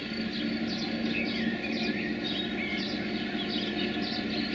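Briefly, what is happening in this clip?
Birds chirping continuously over a low steady hum that grows gradually louder as a Siemens Vectron electric locomotive hauling an intermodal freight train approaches.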